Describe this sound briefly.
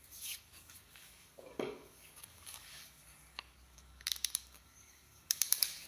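Handling sounds at a wood lathe: scattered light knocks and clicks as a turned wooden handle is lifted off the lathe and handled.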